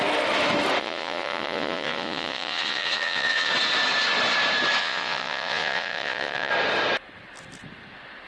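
Antonov An-225's six D-18T turbofan engines at takeoff power as the aircraft lifts off and climbs: a loud jet rumble with a high whine that slowly falls in pitch. About seven seconds in it cuts suddenly to a much quieter engine noise.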